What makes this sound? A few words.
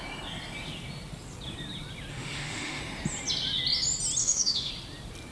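birds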